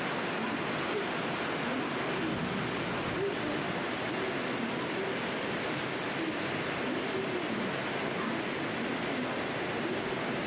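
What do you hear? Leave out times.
Torrential cloudburst rain pouring down in a steady, even hiss.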